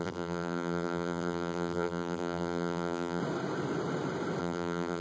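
An engine idling steadily, with a single short click about two seconds in.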